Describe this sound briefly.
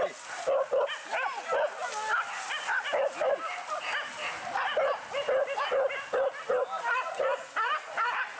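A pack of leashed hunting dogs barking, yelping and whining together without a break, loud and continuous, many dogs overlapping at once; the sound of excited dogs straining at their leashes.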